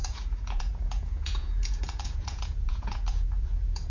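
Irregular clicks and taps of a computer keyboard and mouse, a dozen or more scattered unevenly, over a steady low hum.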